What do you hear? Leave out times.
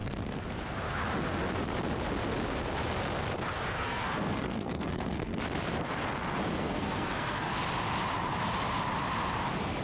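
Freefall wind blasting over the camera's microphone.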